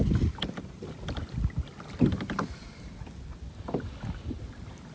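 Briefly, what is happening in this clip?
Sea water lapping and splashing against a kayak hull, with irregular knocks and small splashes and a low rumble of wind on the microphone.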